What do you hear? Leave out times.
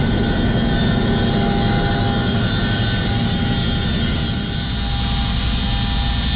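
Cabin noise inside a CH-47 Chinook helicopter: a steady turbine whine made of several high tones over a deep, continuous rotor and drivetrain drone.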